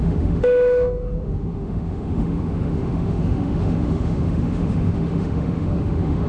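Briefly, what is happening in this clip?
Airbus A320 cabin noise during descent: a steady low rush of airflow and jet engines.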